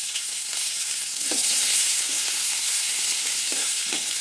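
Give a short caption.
Chopped onions sizzling in hot oil in a steel wok, stirred with a spatula that scrapes against the pan.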